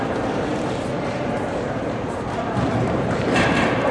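Steady background noise of a gymnasium during a wrestling match, with faint distant voices.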